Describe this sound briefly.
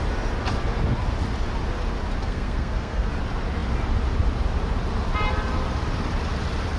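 Steady low rumble of a car moving in slow, dense city traffic.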